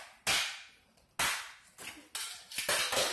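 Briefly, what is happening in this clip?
Pretend gunfire in children's play: a run of about seven sharp, hissing bang-like bursts, irregularly spaced, each dying away quickly.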